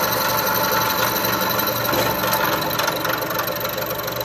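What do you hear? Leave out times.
Bridgeport vertical milling machine running.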